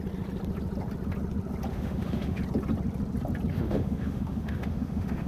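Small outboard motor running steadily at low speed, a constant low hum, with light water splashing against the boat.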